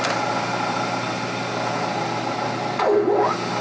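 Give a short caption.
Bridgeport 1ES horizontal milling machine running with a steady motor hum.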